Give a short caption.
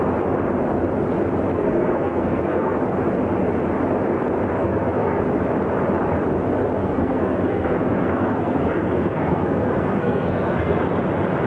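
Several military helicopters flying in formation.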